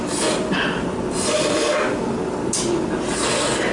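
Drinking straws slurping water and air in several short, raspy sucks; one straw is pierced with holes near the top, so it pulls in air and sputters instead of drawing water. A single sharp tick about two-thirds of the way through.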